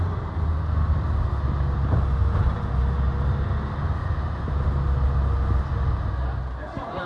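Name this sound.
van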